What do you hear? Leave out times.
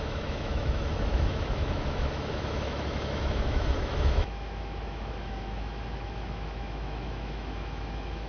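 Diesel semi-truck engine rumbling as the truck hauls a loaded flatbed trailer over dirt.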